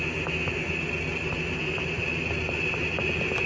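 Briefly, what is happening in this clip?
N scale Tomix track-cleaning car's decoder-controlled vacuum motor running with a steady high whine as the train moves, with faint clicks of wheels over the track.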